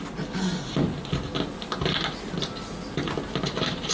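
Microphone handling noise against clothing: soft rustling with scattered light clicks and one sharp knock about a second in.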